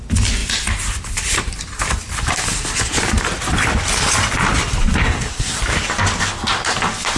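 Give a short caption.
Sheets of drawing paper being lifted, slid and rustled by hand on a tabletop. Scattered light taps and crinkles sound through most of it.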